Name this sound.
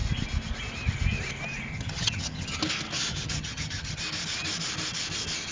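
sandpaper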